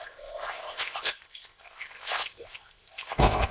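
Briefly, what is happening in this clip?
Hands splashing and sloshing in shallow muddy water while grabbing for fish.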